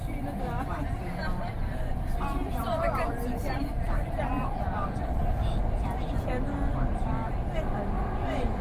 Tamsui Line, Taipei City, Taiwan - In the MRT